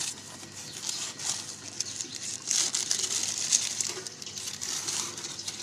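Cardboard box flaps and paper wrapping rustling and crinkling in short irregular crackles as boxed clay cooking pots are unpacked.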